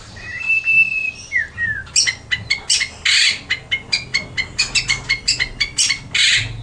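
White-rumped shama singing: a clear held whistle about half a second in and a short falling slur, then a fast run of sharp, clicking notes with a few louder ones.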